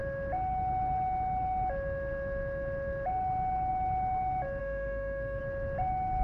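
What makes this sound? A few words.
level crossing alarm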